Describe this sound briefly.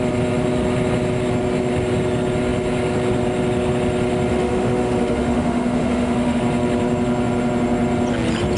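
The twin electric motors and propellers of a TwinStar RC model plane running steadily in flight, heard from the onboard camera as a steady multi-tone hum over rushing air.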